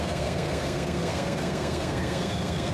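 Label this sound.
freight train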